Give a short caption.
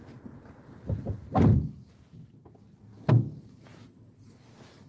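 A few dull thumps and knocks on the microphone from the camera phone being handled and set down, four in all.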